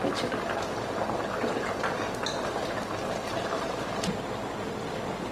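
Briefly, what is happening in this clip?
A pot of rice water boiling on a gas stove, a steady bubbling hiss. A few light clicks come from a metal wire-mesh ladle knocking against the pots as the rice is scooped across.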